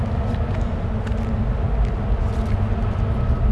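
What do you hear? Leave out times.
Steady low rumble of wind buffeting the camera microphone, with a few faint clicks.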